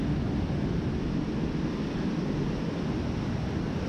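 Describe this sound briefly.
Steady ocean surf with wind buffeting the microphone, an unbroken low noise with no distinct events.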